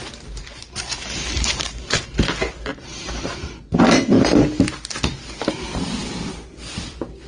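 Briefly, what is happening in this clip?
Cardboard trading-card hobby box being handled over a wooden table: scattered knocks, rubs and scrapes.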